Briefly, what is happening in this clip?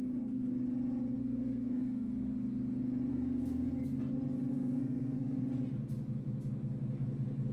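Scania OmniCity bus's diesel engine and drivetrain, heard from inside the passenger cabin.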